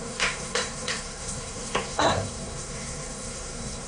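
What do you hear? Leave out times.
A kitchen knife taps an eggshell several times to crack it.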